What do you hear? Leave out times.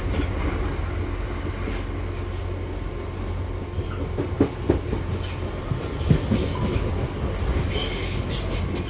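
A Class 465 Networker electric multiple unit heard from inside the passenger saloon while running: a steady low rumble with scattered clicks from the wheels on the track.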